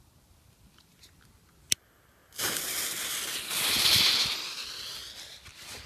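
A single sharp click about one and a half seconds in, then the lit fuse of a Superböller II firecracker burns with a loud hiss of spraying sparks. The hiss swells to its loudest about halfway and fades near the end, the fuse burning down before the charge goes off.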